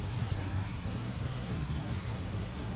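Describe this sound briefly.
Outdoor ambience: a steady low rumble and hiss.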